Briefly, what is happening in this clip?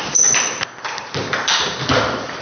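Table tennis ball clicking back and forth between rubber-faced bats and a Joola table in fast rallies. The hits come as quick strings of sharp clicks.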